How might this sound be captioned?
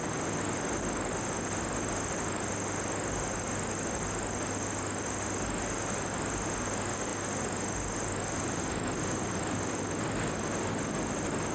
Soundscapes > Nature
Evening ambient sound recorded in front of a house near the beach in Goa, India. Crickets chirp steadily while distant sea waves roll in the background. Calm, tropical, and peaceful—ideal for coastal or nature scenes.